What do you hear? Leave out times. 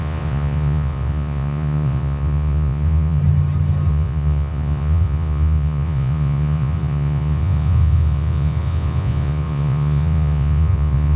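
Class 68 diesel locomotive's V16 engine running with a low, steady drone as it draws its train into the platform.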